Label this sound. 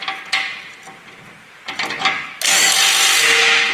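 impact wrench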